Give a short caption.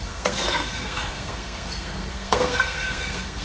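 A steel ladle stirring and scraping wet, marinated chicken pieces in a stainless-steel pot.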